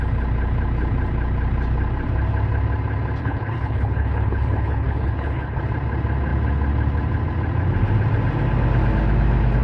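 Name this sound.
bus engine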